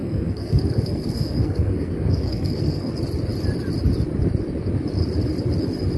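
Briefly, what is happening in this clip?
Wind buffeting the microphone, a constant low rumble that rises and falls, with a steady high drone of insects above it.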